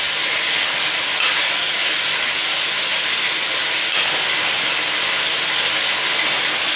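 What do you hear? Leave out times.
Pieces of veal browning in butter in a pan, a steady sizzle. A metal spoon gives occasional sharp taps against a glass dish and a steel beaker.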